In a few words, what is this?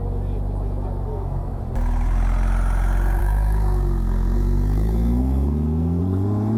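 car engine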